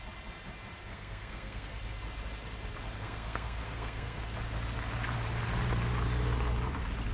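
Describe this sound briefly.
A car driving along the dirt road by the level crossing.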